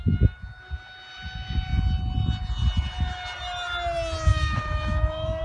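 Motor and propeller of a small radio-controlled plane whining steadily in flight, its pitch shifting and dipping about three and a half to four and a half seconds in. Wind gusts rumble on the microphone.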